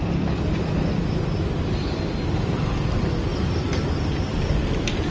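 Steady outdoor background noise, a low rumble with hiss above it, with a couple of faint clicks about three and a half and four and a half seconds in.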